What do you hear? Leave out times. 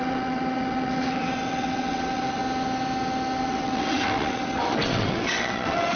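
Hydraulic press brake bending a 20 mm steel plate in a V-die: a steady hum from the machine under load, with brief crackles as the bend forms.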